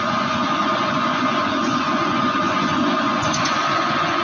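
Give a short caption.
Steady mechanical rumble and hiss with faint steady tones running through it.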